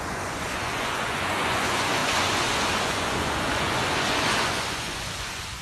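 Small waves breaking on a sandy beach and washing up the shore: the rush of surf swells about a second in, stays strongest through the middle, and fades near the end.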